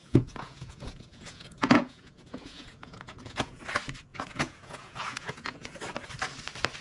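A white cardboard mailer box being handled and opened: cardboard flaps lifted and folded back with scattered rustles and clicks. Two sharper knocks come about a second and one and a half seconds in.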